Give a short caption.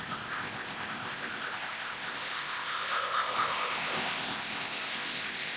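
HO scale F7 model diesel locomotives and passenger cars running on layout track: a steady electric motor whir with the wheels rattling over the rails.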